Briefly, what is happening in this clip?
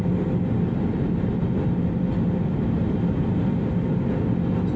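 Cabin noise of an Airbus A320neo in flight: the engines and airflow make a loud, steady rumble with a constant low hum, unchanging throughout.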